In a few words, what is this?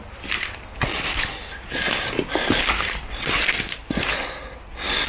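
footsteps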